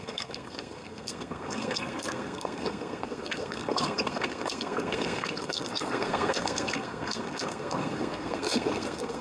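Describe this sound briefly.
Close-up eating sounds: wet chewing and slurping of sauced enoki mushrooms and fruit, with many short sharp clicks throughout from the metal fork and the mouth.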